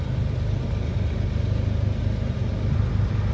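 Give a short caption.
Distant Norfolk Southern GE ES44DC diesel locomotives, with their GEVO-12 engines, approaching as a steady low engine drone.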